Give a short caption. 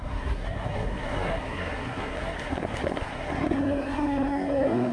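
2013 Beta 250RR two-stroke dirt bike engine being ridden hard, revving up and falling back over and over as the throttle is worked, with occasional short knocks.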